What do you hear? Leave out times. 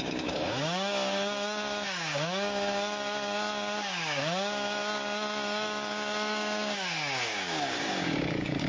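Cutter's Edge 2171 two-stroke rescue chainsaw catching on a pull of the starter cord and running at high idle.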